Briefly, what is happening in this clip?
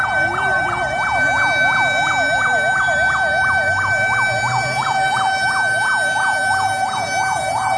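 Fire engine siren on a fast yelp.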